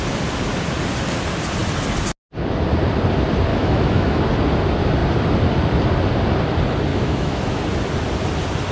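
Fast-flowing river rushing over rocks, a steady wash of water noise. It drops out to silence for a moment about two seconds in, then carries on.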